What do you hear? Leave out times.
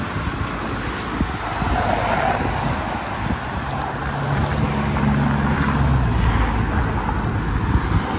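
Motor traffic on a busy main road passing close by, heard over wind noise on the microphone of a moving bicycle.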